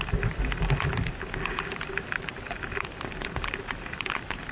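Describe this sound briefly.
Raindrops pattering irregularly on a helmet-mounted camera and helmet, a dense scatter of sharp ticks over the steady hiss of rain.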